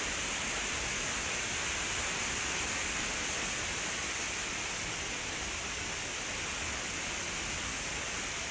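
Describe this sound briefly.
Steady rushing road noise from a GAZ-31029 Volga driving along a gravel road: tyres on gravel and wind, with no clear engine note standing out.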